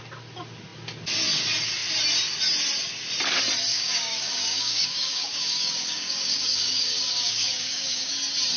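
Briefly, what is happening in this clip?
A power tool running with a loud, steady hiss.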